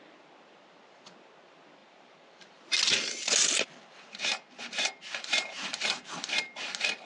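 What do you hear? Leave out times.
Angle grinder cutting through the bottom of a steel boat-trailer support leg.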